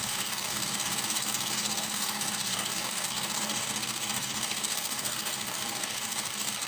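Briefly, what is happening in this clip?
Small 1954 Fleischmann 125/2 toy steam engine running under steam, a steady mechanical clatter with hissing.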